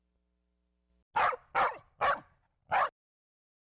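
A dog barking four times: three quick barks in a row, then a fourth after a short pause.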